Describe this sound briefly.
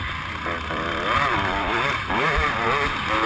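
Dirt bike engine revving up and down in repeated rising and falling swoops as the throttle is worked, with wind rumble on the microphone.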